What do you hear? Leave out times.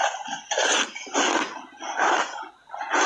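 Close-up crunching of refrozen shaved ice dusted with matcha powder being bitten and chewed in the mouth.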